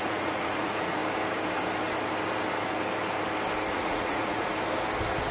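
Sebo Automatic X1 upright vacuum cleaner running steadily on a rug, a constant whirring hiss. A low rumble joins about four and a half seconds in as the head is worked over the carpet.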